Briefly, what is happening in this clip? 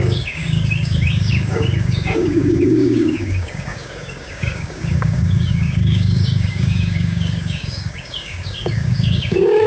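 Mother cat purring in long, low phrases while her kittens nurse.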